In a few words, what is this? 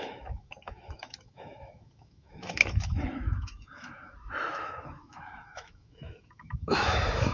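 rock climber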